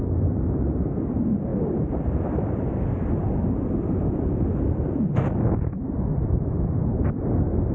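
Freefall airflow battering the camera's microphone during a wingsuit flight: a loud, steady low rumble of wind, with a brief sharper crackle about five seconds in.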